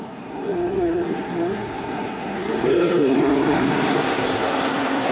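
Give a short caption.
Case 430 skid steer's diesel engine running as the machine drives past.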